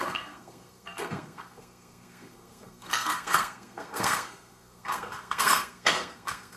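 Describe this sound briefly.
Dishes and kitchenware clattering and clinking at a counter as they are handled and set down, in scattered bursts.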